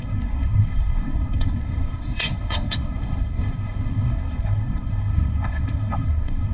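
Speaker cable connectors being pulled from and pushed onto amplifier and loudspeaker terminals: a handful of small metallic clicks and clinks, the sharpest about two seconds in, over a steady low room rumble.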